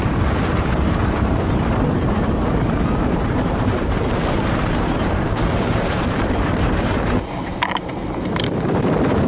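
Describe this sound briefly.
Strong wind buffeting the microphone: a dense, steady roar, heaviest in the low end.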